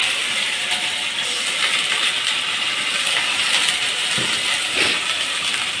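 Sliced onions, garlic and green chili sizzling steadily in a blackened wok just after a splash of water has gone in, with a few sharp clicks and taps from the metal spatula against the pan.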